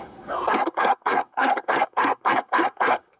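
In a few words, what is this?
airsoft gun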